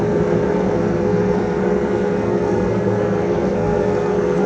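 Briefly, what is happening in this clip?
A woodshop machine motor running steadily: a constant hum with one strong, unwavering tone, and a few faint ticks on top.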